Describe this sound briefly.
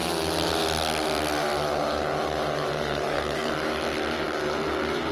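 Several speedway motorcycles with 500 cc single-cylinder engines racing round a shale oval. Their engine note rises and falls as the riders throttle through the bends and along the straights.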